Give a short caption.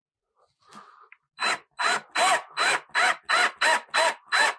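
Cordless drill with a 3/16 in bit starting anchor holes in a wall.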